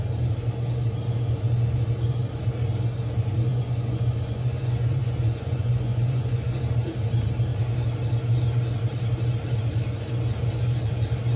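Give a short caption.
Airbrush spraying candy paint: a steady airy hiss over a continuous low hum.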